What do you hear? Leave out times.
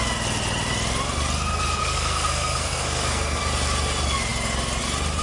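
A garden tractor's Kohler CH730 25 hp V-twin engine running under load, driving a front-mounted snowblower that is throwing snow from a deep drift.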